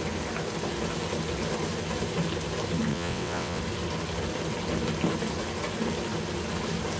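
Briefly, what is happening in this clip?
Luffa, meat and tomato stew simmering and sizzling steadily in a nonstick frying pan while wooden chopsticks stir it, with a few sharp clicks of the chopsticks against the pan.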